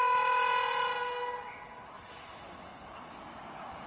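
Locomotive horn sounding a long single-note blast that fades out about one and a half seconds in, then the rising rumble of an approaching express train on the rails.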